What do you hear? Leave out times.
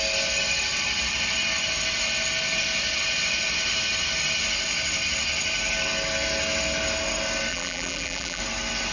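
Napkin paper two-colour printing and folding machine running steadily: a continuous mechanical whine with several held tones over a constant rushing noise.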